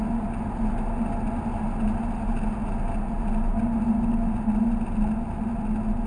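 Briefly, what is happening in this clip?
Mazda MX-5 cruising at a steady speed: a constant engine drone under road and wind noise.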